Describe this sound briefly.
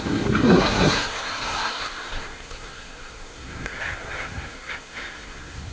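Wind rushing over a head-mounted camera's microphone during a fast ski descent, with skis hissing and scraping over rough spring snow.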